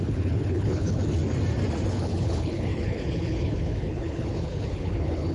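Double-stack intermodal well cars of a freight train rolling past: a loud, steady rumble and rattle of steel wheels on the rails.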